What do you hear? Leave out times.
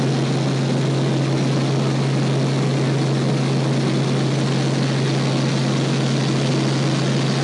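Helicopter in flight heard from inside the cabin: a loud, steady drone of engine and rotors with a strong low hum.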